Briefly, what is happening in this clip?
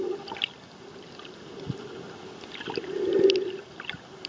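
Muffled underwater ambience picked up by a submerged camera.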